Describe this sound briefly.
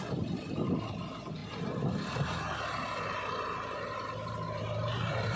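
Diesel engines of a Sonalika tractor and a JCB 3DX backhoe loader running under load.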